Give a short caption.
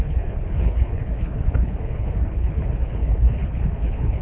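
A double-stack intermodal freight train rolling past: a steady low rumble of steel wheels on rail, with faint scattered clicks.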